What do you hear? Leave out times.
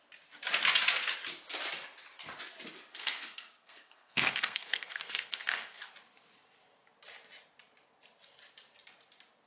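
Plastic snack bag crinkling as it is handled, in four separate bouts of rustling with quiet gaps between them.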